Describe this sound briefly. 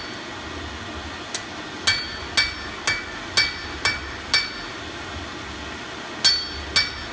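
A hand hammer forging the red-hot end of a steel rod on an anvil.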